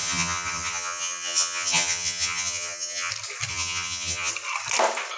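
A pizza cutter's wheel rolling through the crisp crust of a pan-fried potato pancake, a crackling crunch broken by a few sharp clicks, the loudest about four and a half seconds in. The crunch fades out near the end.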